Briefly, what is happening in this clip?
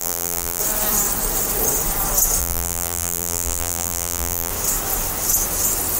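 Insects chirring steadily in a high, fast-pulsing trill.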